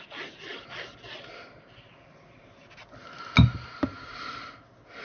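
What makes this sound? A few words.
glue bottle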